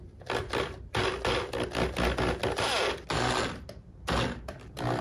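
Irregular clicks and knocks of a plastic chin spoiler and tools being handled, with a brief louder burst about two and a half seconds in; near the end a cordless drill (screw gun) starts running steadily.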